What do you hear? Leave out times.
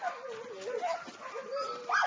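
A dog whining in wavering, gliding tones.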